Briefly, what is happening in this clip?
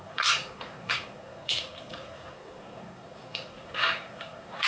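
Small plastic toy parts clicking as they are pressed together and handled.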